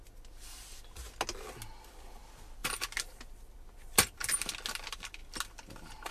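A hand rummaging through a car's center console bin: small hard items clicking and clinking against each other and the bin, mixed with plastic rustling. The scattered clicks start about half a second in.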